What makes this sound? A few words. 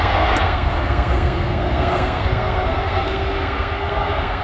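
jet engine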